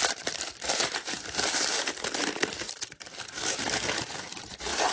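Brown wrapping paper crinkling and rustling as hands unfold it and pull it open, in uneven crumpling bursts.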